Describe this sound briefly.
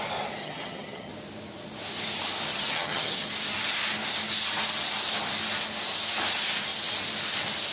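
Cloth wiping chalk off a blackboard.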